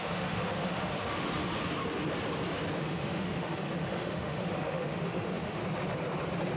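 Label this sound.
train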